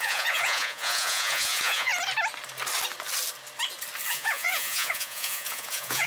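Lifting chains and a bare cast-iron engine block squeaking, creaking and clinking as the block is rolled over in chain slings on a gantry hoist, with many short squeals and scattered clanks. Near the end a steady hissing noise sets in.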